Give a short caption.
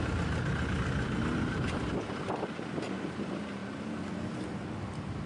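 Off-road 4x4 engines working at low speed on a steep climb.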